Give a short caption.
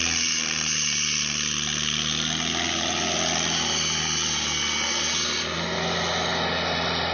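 Mahindra Arjun Ultra 555 tractor's diesel engine running steadily under load as it pulls a heavily loaded sugarcane trailer, its pitch shifting slightly a few times.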